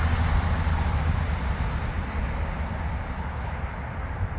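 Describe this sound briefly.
Road traffic passing on a nearby highway.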